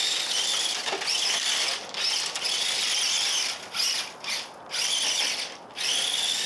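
Electric motor and gearbox of a toy-grade Grave Digger Trax tracked RC monster truck whining as it drives over gravel. The high whine stops and starts again several times.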